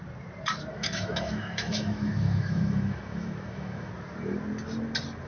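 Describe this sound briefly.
Metal spatula and spoon clinking and scraping against a metal wok and serving plates as noodles are scooped out.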